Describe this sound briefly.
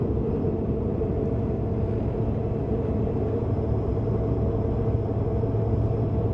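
Aircraft cabin noise in flight: a steady engine hum with a few constant tones over a loud rush of air, unchanging throughout.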